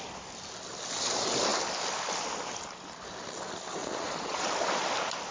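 River waves washing against the bank in slow swells, rising and falling about every three seconds. Two short sharp clicks, one just after the start and one near the end.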